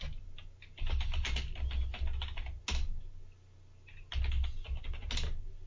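Typing on a computer keyboard: a quick run of keystrokes that ends in a harder Enter press about two and a half seconds in, then a second short run that ends in another Enter press.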